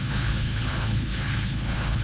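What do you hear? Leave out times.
Pressure washer with its motor humming steadily.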